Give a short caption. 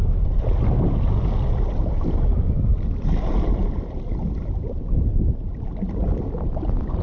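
Sea-Doo Spark Trixx jet ski running across choppy sea, its engine and rushing water buried under heavy wind noise on the microphone. Spray splashes over the hull.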